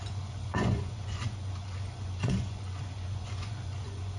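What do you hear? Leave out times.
Kitchen utensils knocking against a cooking pot.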